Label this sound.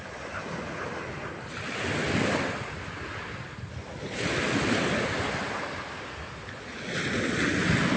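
sea waves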